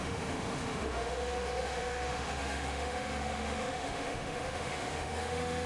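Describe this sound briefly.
Ford Ranger pickup driving on a dirt road, heard from inside the cab: steady engine hum over tyre and road rumble.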